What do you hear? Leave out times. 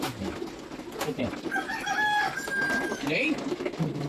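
Background birdsong.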